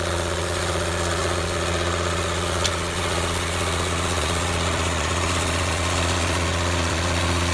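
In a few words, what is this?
tractor engine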